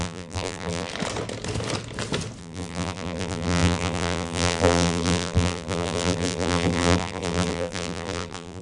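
Crinkly packaging rustling and crackling continuously as the power supply's bundled modular cables are unwrapped and handled.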